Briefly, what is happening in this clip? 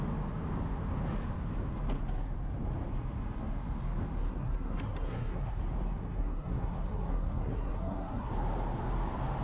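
Street traffic heard from a moving bicycle: a steady low rush of wind and road noise on the microphone, with car engines passing.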